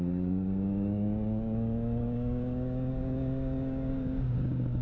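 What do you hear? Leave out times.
Motorcycle engine heard from the rider's seat while riding a winding road.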